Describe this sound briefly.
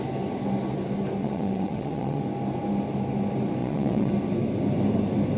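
Keihan 8000 series electric train heard from inside the carriage while running: a steady rumble with a faint constant hum, and a few light clicks from the wheels passing over the track.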